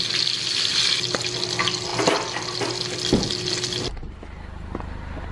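Kitchen sounds at a stove: a steady hiss with a few sharp clinks of a spatula and pan. The hiss cuts off suddenly about three and a half seconds in, leaving a quieter low rumble.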